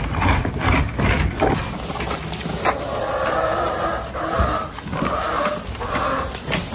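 Hens clucking, with a run of drawn-out pitched calls through the middle, over scattered short knocks and rustling.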